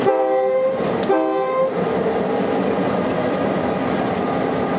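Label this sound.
train horn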